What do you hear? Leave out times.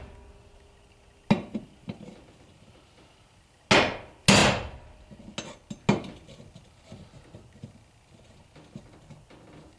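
Hammer blows on a socket used as a makeshift bearing driver, knocking a new bearing into its bore in an NP208 transfer case half. About twenty sharp metallic strikes, irregularly spaced and often in pairs.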